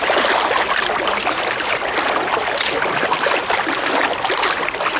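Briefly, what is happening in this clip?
River water splashing and trickling close around a kayak moving along, a steady wash of water sound dotted with many small splashes.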